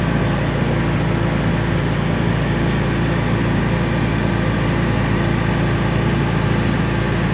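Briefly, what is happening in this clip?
Diesel engine of a Hitachi Zaxis 170W wheeled excavator running steadily while the machine digs and swings its boom.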